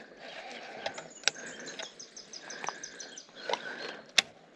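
Baitcasting reel being wound, a light mechanical whir, with a few sharp clicks from the rod and reel being handled.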